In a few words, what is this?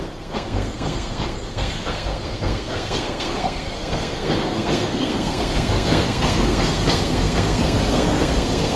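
subway train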